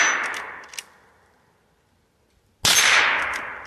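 Two shots from a Henry lever-action .22 rimfire youth rifle, about three seconds apart. Each crack is sharp and trails off over about a second and a half, and a faint click follows about a second after each.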